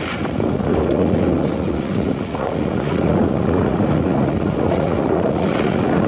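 Heavy wind noise buffeting the microphone aboard a sailing yacht under way, over the rush of the sea. It swells briefly about three times.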